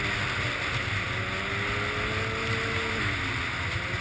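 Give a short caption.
Snowmobile engine running at speed under the rider, its pitch rising and falling again and again as the throttle is worked, over a steady rush of wind.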